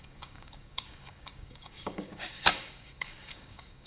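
A metal scraper smearing and folding soft porcelain clay on a worktop: faint scraping with small clicks, and one louder scrape a little past halfway. The clay is being worked to an even consistency, free of air bubbles.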